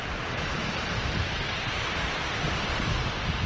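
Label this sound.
ocean surf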